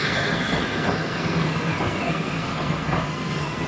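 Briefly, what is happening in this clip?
Victorian 0-4-0 saddle tank steam locomotive No. 1340 'Trojan' running past with a vintage coach.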